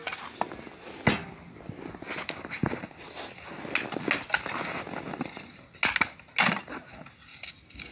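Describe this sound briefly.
Axe chopping firewood into kindling on a chopping block: a long run of sharp, irregularly spaced chops and cracks of splitting wood, some much louder than others.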